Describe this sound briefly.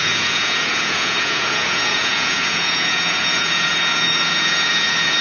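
Large circular saw blade of a log sliding-table saw cutting through a log: a loud, steady whine with the hiss of sawing. The sound changes abruptly a few times.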